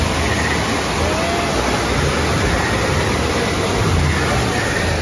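Steady, loud rushing noise with an uneven low rumble beneath it.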